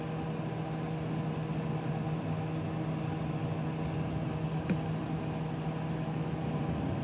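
Steady machine hum with a low tone, and a single brief click about four and a half seconds in.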